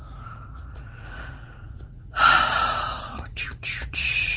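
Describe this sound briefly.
A woman's breathy exhales and sighs close to the microphone, a few of them.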